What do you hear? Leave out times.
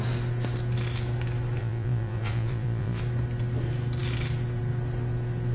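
Poker chips clicking as they are handled at the table: a scattering of short, irregular clacks, faint, over a steady low hum.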